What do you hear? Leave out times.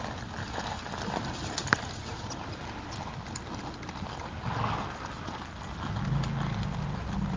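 Hoofbeats of a ridden horse moving over a soft dirt arena.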